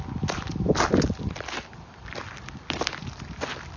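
Footsteps crunching on dry dirt and gravel as someone walks with a handheld camera, loudest about a second in and fainter after.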